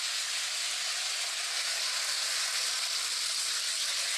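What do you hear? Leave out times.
Hornby Blue Rapier (Class 395) OO-gauge model train running at high speed.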